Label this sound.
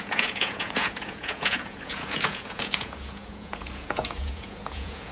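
handling noise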